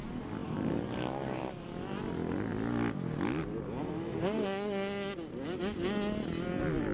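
65cc two-stroke motocross bike engine revving hard and easing off over and over as it is ridden over jumps and through corners, its pitch rising and falling repeatedly.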